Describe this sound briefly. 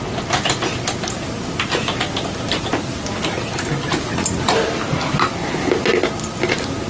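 A small dog's mouth working at a cushion or blanket: irregular quick clicks and smacks.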